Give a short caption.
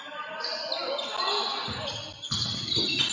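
Basketball bouncing on a hardwood gym floor during play, mixed with many voices of players and spectators calling out.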